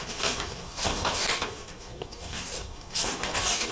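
Sheets of a newsprint pad rustling as they are leafed back one at a time to be counted: a series of short, soft paper swishes with a lull around the middle.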